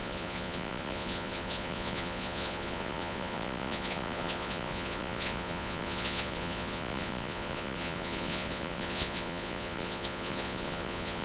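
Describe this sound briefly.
Origami paper crinkling and rustling as fingers fold and crease a small paper model, with irregular small crackles and taps throughout.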